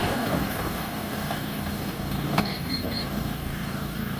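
Car engine running at low revs while the car is moved slowly, with a sharp click a little past halfway and a few faint short high beeps just after it.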